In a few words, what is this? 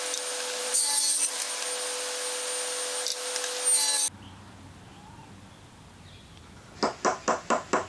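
table saw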